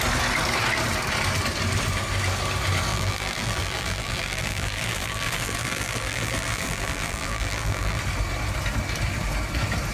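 Lego City cargo train running around its plastic track, its small motor and wheels making a steady, faint mechanical whir and rattle.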